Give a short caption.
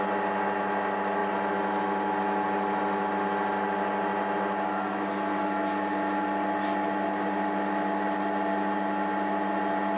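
Homemade lathe running with no load, its chuck and spindle belt-driven by an electric motor: a steady hum made of several even tones.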